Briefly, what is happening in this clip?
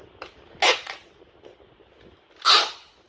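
Packing tape pulled off a handheld tape dispenser in short ripping bursts.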